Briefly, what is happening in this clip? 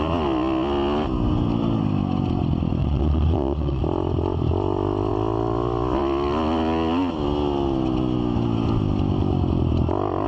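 Pit bike's single-cylinder four-stroke engine under hard riding, its pitch climbing and dropping back again and again as the throttle is opened and closed and gears are changed.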